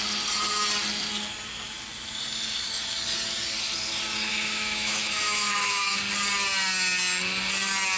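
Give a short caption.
Corded Dremel rotary tool running a barrel sanding drum, grinding a plastic model car body's wheel arch down even with resin flares.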